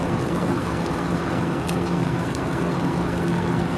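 Pot of fish soup simmering on a gas stove: a steady low hiss of bubbling liquid with a constant hum underneath and a couple of faint clicks.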